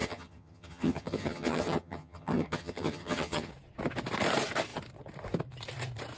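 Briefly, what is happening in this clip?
Hands unpacking a cardboard gift box: lid and packed items knocking and sliding, and paper rustling and crinkling in irregular bursts.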